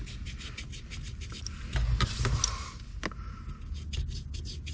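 Light clicks, taps and scraping from hands handling a steel accelerator pedal assembly and its bracket, with a louder dull thump and scuff about two seconds in.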